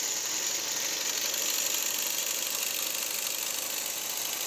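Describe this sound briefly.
Vigorelli Robot electric sewing machine.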